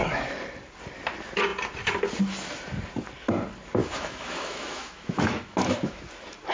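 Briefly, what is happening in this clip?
A plastic sap bucket and its wire handle being carried and handled in a small room, with footsteps and a series of sharp clicks and knocks.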